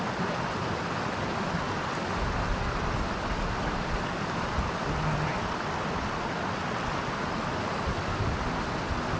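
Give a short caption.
Mountain stream water running steadily over rocks, an even rushing hiss.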